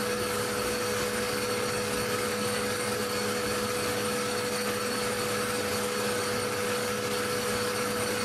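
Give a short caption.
Vacuum cleaner running steadily: a loud, even rushing noise with a steady whine on top.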